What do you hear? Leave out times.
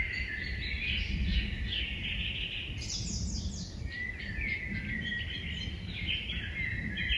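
Several songbirds singing and calling at once, short chirps and trills overlapping without a break, over a low steady rumble of outdoor background noise.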